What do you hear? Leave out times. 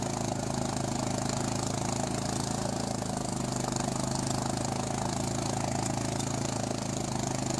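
ATV engine running at a steady speed while the four-wheeler drives through snow on homemade over-the-tire half-tracks, with a continuous hiss of tracks and snow over it.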